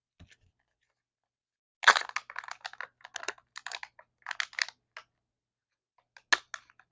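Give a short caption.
Thin plastic Kinder Joy egg packaging and toy capsule crackling and clicking as they are handled and pried open.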